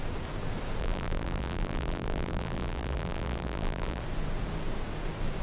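Homemade pickup winder turning slowly while magnet wire feeds onto a P90 bobbin, heard as a faint steady low hum.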